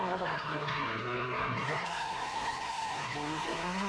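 Nissan Silvia S13 drifting: its tyres squeal in one long steady screech while the engine revs rise and fall, climbing near the end.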